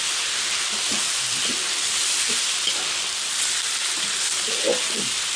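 Pointed gourds sizzling in hot oil and spice paste in a metal wok, with a steady frying hiss and a few light scrapes and clicks of a metal spatula turning them.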